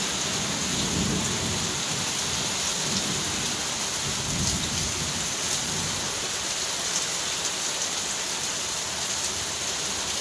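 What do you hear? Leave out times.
Heavy downpour falling steadily.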